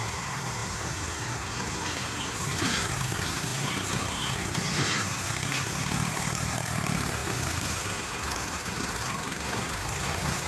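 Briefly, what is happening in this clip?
New Holland 3630 tractor's three-cylinder diesel engine running steadily under load as it pulls a box-type land leveller through loose sandy soil.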